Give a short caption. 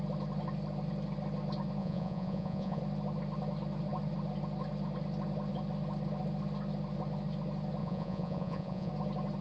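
Aquarium water bubbling and gurgling steadily over a constant low hum.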